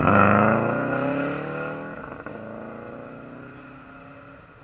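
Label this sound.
rally car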